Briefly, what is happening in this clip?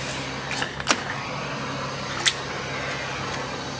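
Drain jetter running with its high-pressure hose working in a blocked interceptor drain: a steady low engine hum with watery noise and scattered knocks.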